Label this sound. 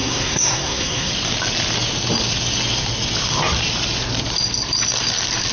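baby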